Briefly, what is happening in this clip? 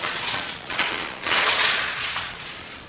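Grey plastic courier mailer bag rustling and tearing as it is pulled open by hand, in uneven crinkly bursts.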